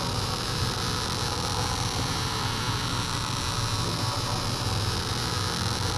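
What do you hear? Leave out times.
Steady electrical hum with an even hiss underneath.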